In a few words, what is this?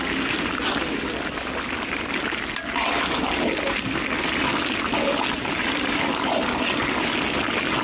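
boiling curry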